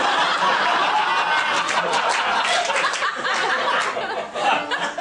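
Audience laughing just as the piano stops.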